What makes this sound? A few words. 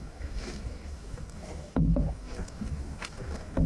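canoe paddle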